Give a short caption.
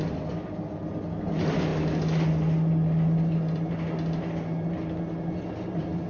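Interior ride noise of a 2007 Blue Bird Xcel 102 CNG transit bus under way: its John Deere 8.1G natural-gas engine and Allison 2000 transmission running with a steady hum, over road noise and cabin rattles.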